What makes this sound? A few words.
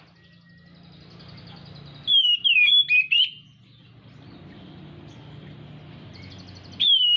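magpie-robin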